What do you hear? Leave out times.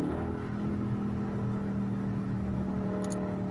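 Dodge Charger R/T's 5.7-litre HEMI V8 heard from inside the cabin at highway speed, a steady engine drone.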